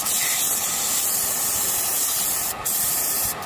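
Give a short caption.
A hand tool rubbing against a wooden bowl spinning on a homemade wood lathe. The first part is quieter, with a low hum and a couple of knocks.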